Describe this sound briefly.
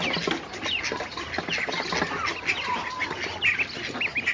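A group of ducklings peeping continuously, with many short, high calls overlapping one another.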